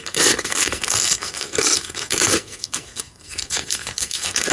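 A Topps sticker packet being torn open by hand: several short rips of the wrapper with crinkling, then quieter rustling and small clicks as the stack of stickers is slid out.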